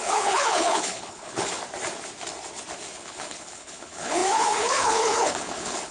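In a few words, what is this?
zipper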